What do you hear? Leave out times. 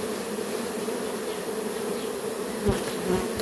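Honeybees humming steadily in an open hive full of frames.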